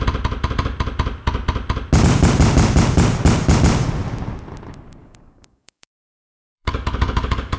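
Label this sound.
fireworks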